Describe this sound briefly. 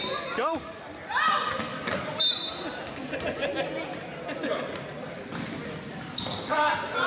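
Basketball being dribbled and bounced on a hardwood gym floor, with voices calling and shouting throughout, all echoing in a large gym.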